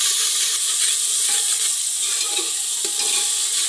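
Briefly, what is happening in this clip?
Onion paste sizzling in hot oil in an aluminium pressure cooker while a metal spoon stirs it, scraping against the sides and bottom of the pot again and again.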